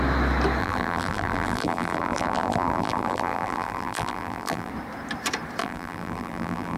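Several sharp clicks and taps from working a plastic strip at a car's fuel filler door, over a steady background rumble.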